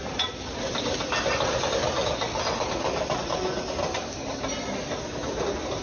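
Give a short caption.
Vegetables sizzling in a wok over a high gas flame while a metal ladle and spatula stir and toss them.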